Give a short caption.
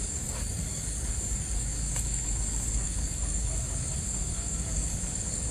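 Steady high-pitched chorus of crickets over a low steady rumble.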